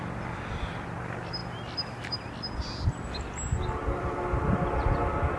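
Distant EMD SD70M-2 diesel locomotive approaching at the head of a freight train, heard as a low steady rumble. About three and a half seconds in, its air horn begins sounding a sustained chord.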